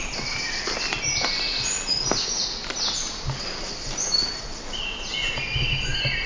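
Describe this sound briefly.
Several woodland songbirds singing, short repeated phrases of chirping notes overlapping one another.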